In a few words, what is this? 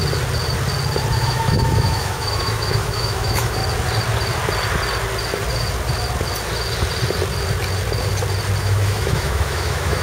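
cricket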